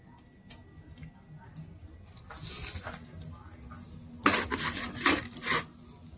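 Kitchen handling sounds as a floured frozen minute steak goes into hot grease in a pot: a few light clicks and a brief hiss, then several loud sharp bursts of crackle and rattle between about four and five and a half seconds in.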